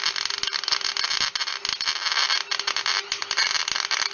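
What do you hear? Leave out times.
MIG welder arc crackling and sizzling as a steel clutch-stop bracket is welded on all the way around.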